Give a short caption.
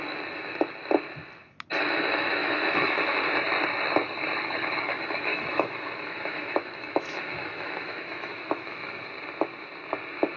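Irregular light taps, thuds and scuffs of bare feet and hands on a dance-studio floor, over a steady hiss of room noise.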